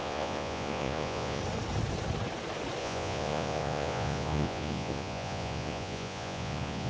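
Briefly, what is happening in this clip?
Marine One, a Sikorsky VH-3D Sea King helicopter, flying low and descending to land: steady, loud rotor and turbine noise.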